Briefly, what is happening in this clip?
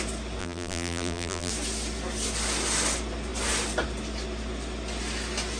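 Cardboard shipping box being opened by hand: scraping and rustling of the flaps and packing tape, with a few sharp knocks, over a steady low hum.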